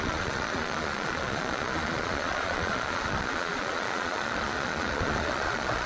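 Steady rush of river water and wind, with some low wind buffeting on the microphone.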